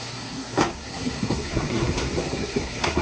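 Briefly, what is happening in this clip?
A New Way rear-loader recycling truck idles while plastic recycling carts are tipped into its hopper, with repeated knocks and bangs of the carts and falling recyclables.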